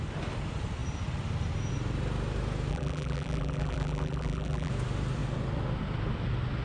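Motorbike taxi engine running steadily while riding along a city street, with road and traffic noise around it.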